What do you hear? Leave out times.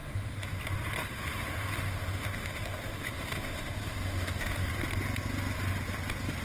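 Dual-sport dirt bike engines running at low revs on a rutted dirt trail.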